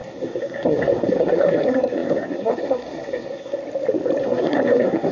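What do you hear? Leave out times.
Scuba diver's breathing heard through an underwater camera.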